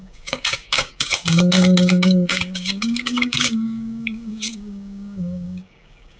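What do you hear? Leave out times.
A person humming a few long, low held notes while shuffling a deck of tarot cards.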